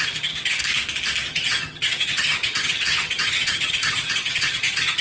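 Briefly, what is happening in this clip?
Continuous typing on a custom mechanical keyboard: DN Ryujin case, polycarbonate plate, MX Brown tactile switches lubed with 205g0, DCS white-on-black keycaps and TX stabilizers.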